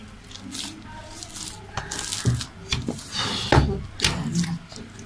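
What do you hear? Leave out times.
Puri dough being kneaded by hand in a steel plate: soft squishing and tearing of the dough with a few scattered thumps as it is pressed and pushed against the metal.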